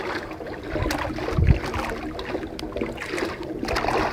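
Pool water splashing and lapping as a swimmer strokes up to the tiled pool edge and grips it, with a short low thump about one and a half seconds in.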